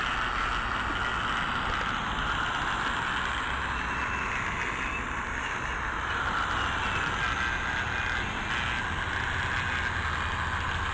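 Electric angle grinder running steadily, its disc working along the seam between concrete sidewalk slabs.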